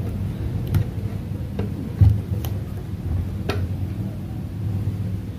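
Hands handling a Hubsan Zino drone's plastic body while pressing a vinyl skin onto it: four scattered light clicks and one soft thump about two seconds in, over a low steady hum.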